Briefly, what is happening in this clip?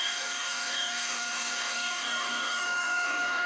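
Table saw running and ripping a long bird's eye maple board to width, a steady whine from the spinning blade and motor under the cut.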